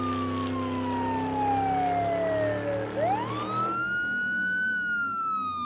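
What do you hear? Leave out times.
An emergency-vehicle siren wailing: each cycle rises quickly.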